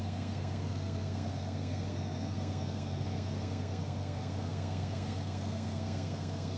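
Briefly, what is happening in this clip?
Steady drone of a lobster boat's inboard engine running under way, a deep unbroken hum, with water rushing along the hull.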